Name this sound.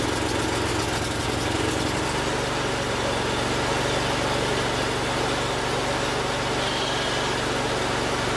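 sawmill engine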